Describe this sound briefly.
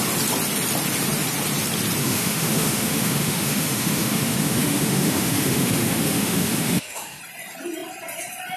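Heavy monsoon rain pouring down in a steady, dense hiss.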